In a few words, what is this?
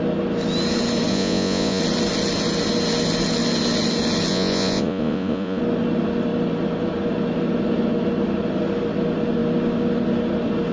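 drill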